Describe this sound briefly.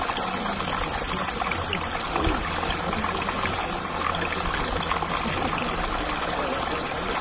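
Shallow water trickling steadily over a flat rock channel and spilling into a small pool; faint and even.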